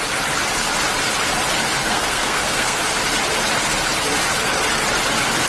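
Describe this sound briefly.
Steady rain falling, an even hiss that holds without change.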